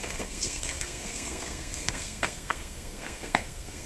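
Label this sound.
kitten paws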